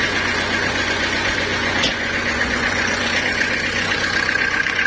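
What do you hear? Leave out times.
Homemade band sawmill running steadily.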